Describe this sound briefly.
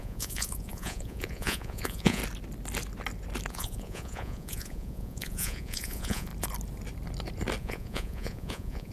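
Close-miked chewing and crunching of shredded romaine lettuce from a burrito bowl: a steady run of wet crunchy bites and chews.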